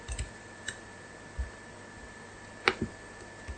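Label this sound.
computer mouse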